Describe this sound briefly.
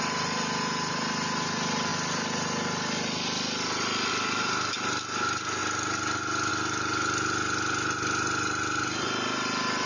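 Log splitter's engine running steadily, its pitch shifting down and up a few times as the splitter is worked on a small branch.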